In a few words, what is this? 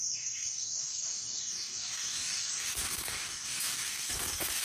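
dove wings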